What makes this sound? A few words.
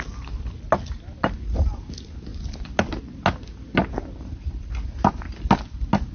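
knocking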